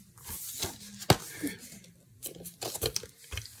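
Plastic DVD case being handled and opened: a series of short clicks and knocks, the sharpest about a second in.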